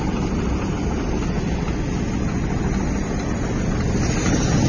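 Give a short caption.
Farm machinery at work in the wheat harvest: the diesel engines of a tractor-mounted combine harvester and tractor running steadily under load, with grain unloading from the combine's auger.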